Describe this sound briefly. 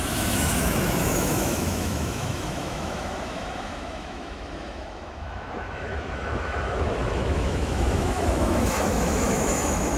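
Jet airliners (Boeing 737s and an Airbus A320) on final approach pass low overhead one after another, gear down. Their engine noise swells and fades in several waves.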